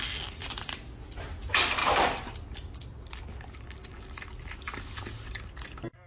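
A dog licking yogurt from a small plastic cup held to its mouth: quick wet lapping and clicking, with a louder noisy burst about one and a half seconds in.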